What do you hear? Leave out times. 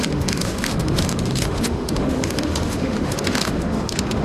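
Thin food wrapper crinkling in the hands as it is unwrapped: many quick irregular crackles over a steady low background rumble.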